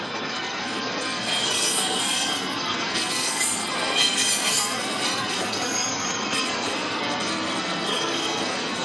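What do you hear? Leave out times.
Double-stack intermodal freight train of loaded well cars rolling past: a steady rumble of steel wheels on rail, with high, thin wheel squeals coming and going.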